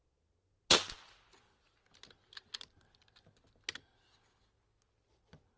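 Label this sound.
air rifle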